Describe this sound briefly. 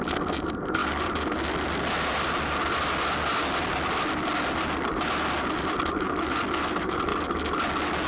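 Roller coaster train running along its steel track.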